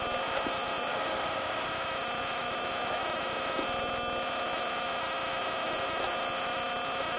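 Steady, even hum with several held tones inside a stationary rally car's cabin at the stage start.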